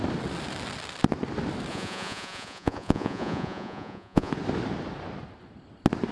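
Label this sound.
fireworks cake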